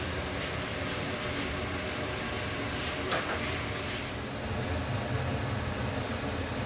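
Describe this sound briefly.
Chicken and sauce sizzling in a wok tossed over a high gas burner, the hiss coming in repeated surges with each toss, over the steady roar of the burner flame.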